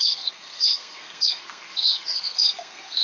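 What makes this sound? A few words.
bird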